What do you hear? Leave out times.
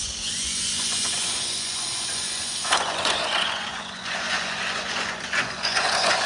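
Two Tamiya Mini 4WD cars with Hyper-Dash motors racing on a plastic three-lane track.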